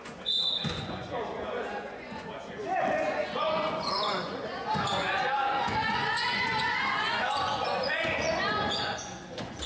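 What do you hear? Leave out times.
Basketball game in a school gym: many overlapping voices of players and spectators calling and cheering, over the ball being dribbled and bouncing on the hardwood, all echoing in the hall.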